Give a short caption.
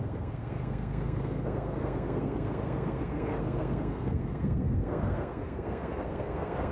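Motorbike engine running steadily while riding, with wind rushing over the microphone.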